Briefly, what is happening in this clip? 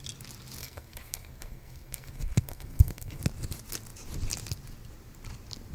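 A knife blade slicing through a scored bar of soap, the small cubes breaking off with crisp crackling and crunching.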